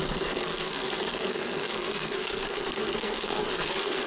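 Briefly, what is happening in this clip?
Swarm of wild honey bees buzzing steadily around their nest, which has been broken open for its honeycomb, with a few sharp clicks and knocks from the comb being handled.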